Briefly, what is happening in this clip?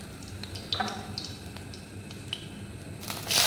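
Hot oil sizzling in a steel kadai as pieces of fried fish are lifted out, with a steel ladle scraping and clinking against the pan.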